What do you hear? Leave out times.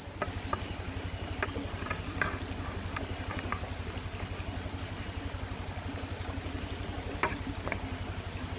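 Steady, high-pitched drone of forest insects.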